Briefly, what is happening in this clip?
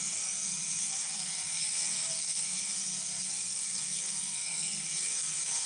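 Coil tattoo machine buzzing steadily as it needles ink into skin.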